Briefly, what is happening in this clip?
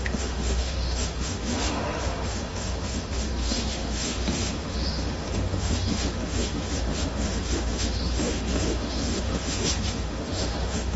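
Blue coloured pencil scratching on sketchbook paper in quick, repeated strokes as a drawing is outlined and shaded, over a steady low hum.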